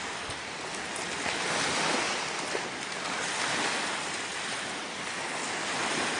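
Small waves breaking and washing up on a sandy lakeshore, a steady rushing that swells and eases gently, with some wind on the microphone.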